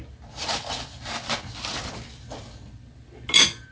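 A few faint rubbing strokes, then a single sharp clink of a hard object with a brief ring about three and a half seconds in.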